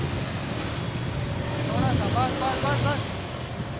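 Motorcycle engine running steadily at low speed with wind and road noise as the bike rolls along. A child's high voice calls out briefly around the middle.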